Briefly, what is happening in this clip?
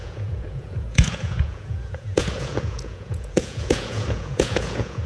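Fireworks display.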